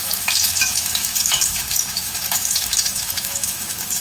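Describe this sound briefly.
Starch-coated fish slices deep-frying in a small saucepan of hot oil.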